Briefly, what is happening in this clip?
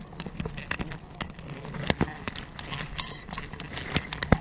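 Handling noise of a honey hunter cutting giant honey bee comb with a knife into a hanging bucket: leaves and branches rustling, with many small clicks and knocks, over a steady low hum of bees.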